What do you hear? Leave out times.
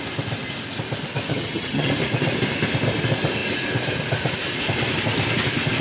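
Freight train of gondola cars passing close by at speed.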